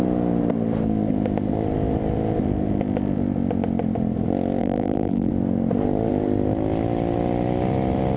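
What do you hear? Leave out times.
Pit bike engine ridden hard.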